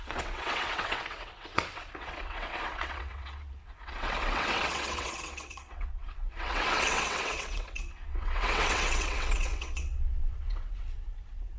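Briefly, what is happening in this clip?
Whole coffee beans poured in short spurts from a paper bag into a small wooden cup, rattling against the wood, about seven pours with pauses between them while the dose is weighed.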